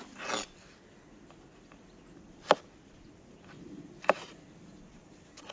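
Cleaver chopping tomatoes, the blade cutting through and knocking on a wooden cutting board: three sharp knocks a second or two apart, a brief rustle just after the first, and a couple of fainter knocks near the end.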